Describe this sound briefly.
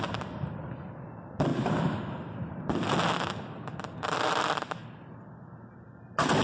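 Professional fireworks display heard from the firing position.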